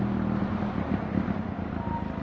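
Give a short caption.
Motorcycle engine running as it is ridden through town traffic.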